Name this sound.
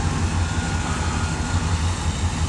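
truck exhaust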